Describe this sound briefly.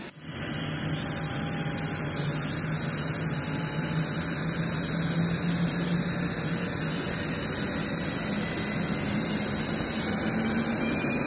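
Steady jet engine noise on a flight line.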